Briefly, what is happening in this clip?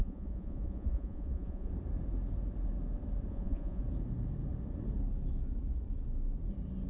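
Car driving along a road: a steady low rumble of engine and tyre noise, heard from inside the car.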